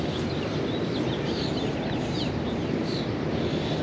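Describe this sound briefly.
Steady outdoor background rush.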